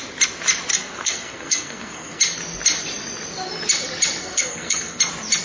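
Woodpecker chick cheeping from the nest hole: short, sharp, high calls, repeated about three times a second with a couple of brief pauses.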